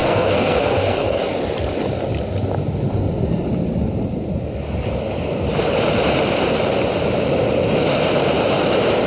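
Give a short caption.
Small sea waves breaking close by and washing up over sand and small pebbles at the water's edge.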